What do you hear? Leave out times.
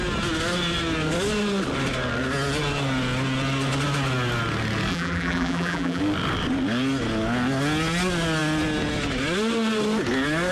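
Motocross bike engine heard up close from the bike itself, its pitch rising and falling over and over as the rider works the throttle and shifts through the track's jumps and turns.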